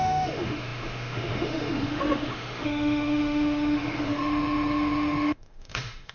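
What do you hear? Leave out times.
Ender 3D printer's stepper motors whining in tones that glide up and down and jump in pitch as the print head moves.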